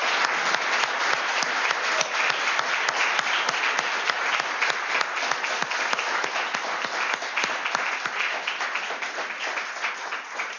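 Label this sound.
applause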